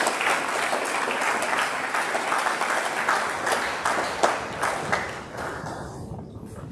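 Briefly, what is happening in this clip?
Large audience applauding, many hands clapping at once.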